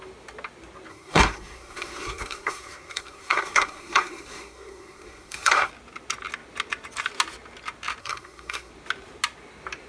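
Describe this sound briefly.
Hard plastic parts of a Nerf Recon CS-6 blaster being handled and fitted together: clicks, taps and rubbing of plastic.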